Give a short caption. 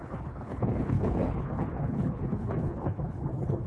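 Thunder.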